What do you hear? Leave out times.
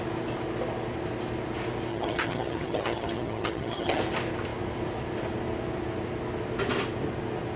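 Spent acid pickle solution poured out of a ceramic crock pot insert into a container: liquid splashing.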